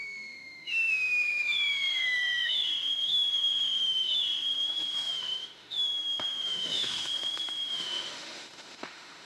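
Whistling fireworks going off. The first two shrill whistles fall in pitch, then comes a quick run of repeated whistles, each starting with a short upward chirp. A few sharp cracks come near the end.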